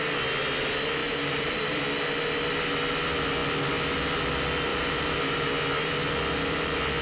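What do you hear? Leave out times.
Syma X5C quadcopter's small electric motors and propellers whining steadily, heard up close from the drone's own onboard camera, the pitch wavering up and down as the throttle changes.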